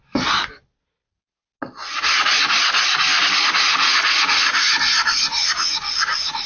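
Diamond plate rubbed back and forth over a King 300-grit water stone to flatten it: a short stroke near the start, a second's gap, then a steady run of quick strokes, about four or five a second.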